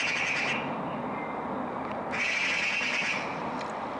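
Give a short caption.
Eurasian magpie chattering.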